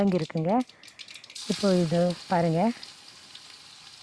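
Crushed garlic going into hot ghee in a steel kadai: a steady sizzle starts suddenly about one and a half seconds in. Before that, there are scattered light crackles from mustard seeds frying in the ghee.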